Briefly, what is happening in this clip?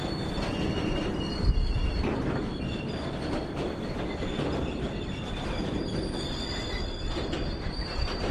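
Freight train of loaded open hopper wagons rolling past close by, a low rumble and rattle of wheels on rail.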